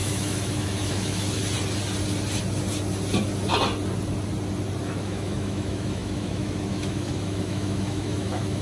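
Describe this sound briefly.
Noodles sizzling in a wok over a gas wok burner, with a metal ladle stirring and clinking against the wok a handful of times.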